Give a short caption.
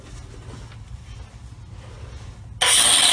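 Angle grinder cutting into steel on a Freightliner truck's driveshaft to take off the old carrier (center support) bearing, which had seized.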